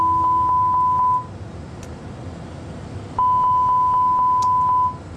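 Airbus A320 cockpit warning tone sounding after a dual engine flameout: a steady high tone lasting about two seconds, heard twice about four seconds apart, over the steady hum of the cockpit.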